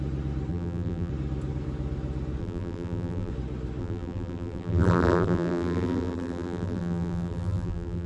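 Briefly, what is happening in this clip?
2021 Dodge Durango SRT 392's 6.4-litre HEMI V8 heard at the tailpipes.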